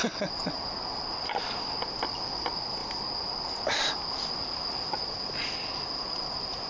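Insects singing in the night grass as one steady, high-pitched trill, with a few short soft clicks and one louder short noise about four seconds in.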